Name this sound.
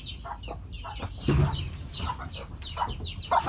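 chickens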